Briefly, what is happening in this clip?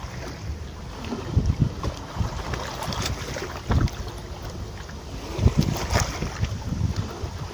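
Small waves lapping and washing over a sandy, pebbly shoreline, with low wind rumbles on the microphone now and then.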